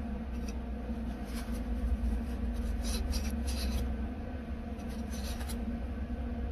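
Acetone-dampened paper towel twirled and rubbed inside the neck of a glass vase, wiping out stray primer: a few short scratchy rubbing bursts over a faint steady hum.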